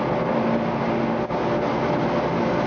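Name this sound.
machine hum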